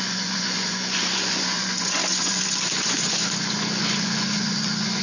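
A burst of rapid clicking and metallic jingling about two seconds in, lasting a second or so, as a Miniature Pinscher puppy scrabbles about, its claws and harness clip rattling. A steady low hum runs underneath.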